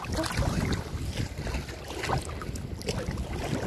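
Wind buffeting the microphone over the sloshing of shallow seawater around people wading through it.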